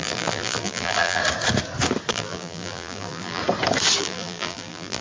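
Typing on a computer keyboard: irregular sharp key clicks and taps.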